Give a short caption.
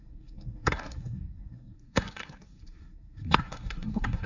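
Stone being struck with a hard tool.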